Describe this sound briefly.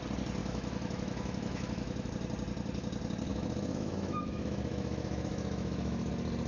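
Side-by-side UTV engine running loud and steady.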